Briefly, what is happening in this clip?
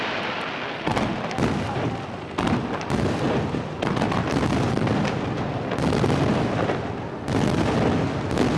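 Aerial fireworks shells bursting in rapid, overlapping volleys, a continuous barrage of booms and sharp reports.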